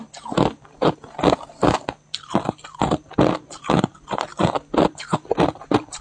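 Hard ice and freezer frost crunched between the teeth close to a lapel microphone: a steady run of sharp crunches, two or three a second, with a short pause about halfway.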